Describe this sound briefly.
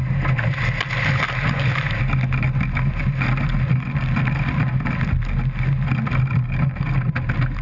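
Steady low rumble and hiss of wind buffeting a GoPro's housing and water rushing past the hull of an A-Class foiling catamaran sailing fast.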